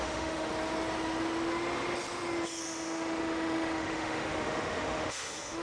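Mack front-loader garbage truck's diesel engine running as the truck drives, heard from inside the cab, with a steady whining tone over the engine noise. The sound dips briefly twice, about two and a half and five and a half seconds in, each dip with a short hiss.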